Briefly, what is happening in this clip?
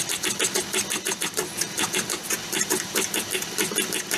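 A steady fan-like hum with a handful of sharp, ringing clinks of glass on ceramic, as a sauce bottle is tipped over a bowl.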